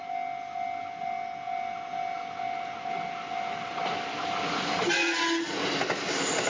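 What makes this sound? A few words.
train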